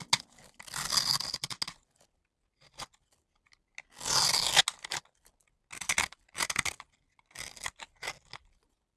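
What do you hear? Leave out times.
Dry bar soap, scored in a grid, being shaved with a utility-knife blade: crisp crunching and crackling as the little soap cubes break away.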